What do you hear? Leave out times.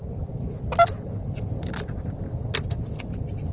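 Light metallic clicks and clinks of small bolts and washers being handled and fitted to the top cover of a VW Beetle steering box, a few sharp ones scattered through, over a steady low hum.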